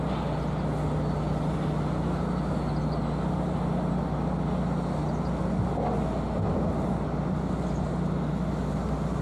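Steady diesel engine hum of a Hitachi ZX200 hydraulic excavator and a crawler dumper working side by side, with two brief knocks a little past halfway.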